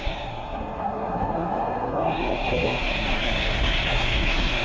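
Rushing water of a rocky waterfall stream, a steady loud hiss. From about half a second in until just past two seconds the sound turns muffled and dull, then clears again.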